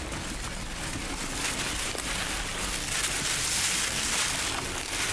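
Steady rustling noise with a low rumble underneath: leafy undergrowth and brush being pushed aside by people moving through it.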